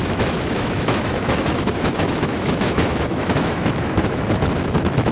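Wind blasting across the microphone of a boat-mounted action camera at speed: a dense rumble full of constant crackling pops, mixed with the rush of the wake spray.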